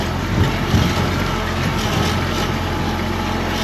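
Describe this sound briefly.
Compact loader tractor driving over rough ground, its engine running steadily, with scattered knocks and rattles from the machine and loader as it rolls over bumps.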